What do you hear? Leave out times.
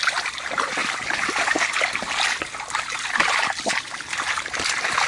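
Muddy water splashing and sloshing in irregular bouts.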